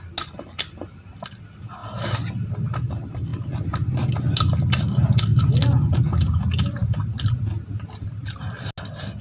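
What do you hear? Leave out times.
Close-up eating sounds: fingers squishing rice mixed with kadhi in a steel plate, and wet chewing with many small mouth clicks and smacks.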